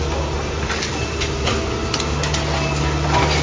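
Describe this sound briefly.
Road roller's diesel engine running steadily as its steel drum rolls over and flattens a row of motorcycle exhausts, with scattered sharp clicks and crunches of metal being crushed.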